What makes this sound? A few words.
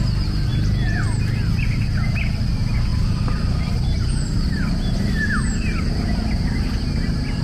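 rooster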